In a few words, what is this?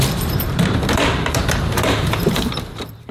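clicks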